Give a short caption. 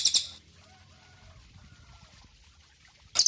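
Belalang kecek katydid calling.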